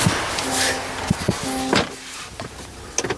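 A few soft clicks and knocks as the driver climbs into a Land Rover Defender 130, the strongest about two seconds in, with a short low tone from the car sounding twice.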